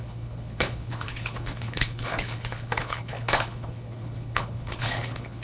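Tarot cards being picked up off a wooden table and gathered into a stack, with scattered light taps and soft slides of card on card and on wood. A steady low hum sits underneath.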